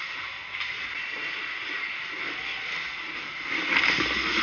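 Ice hockey skate blades and goalie pads scraping on the ice, a steady hiss with a louder, longer scrape about four seconds in as the goalie slides in the crease and sprays up ice.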